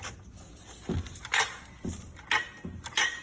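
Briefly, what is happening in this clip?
Hydraulic floor jack being pumped by hand to lift the car.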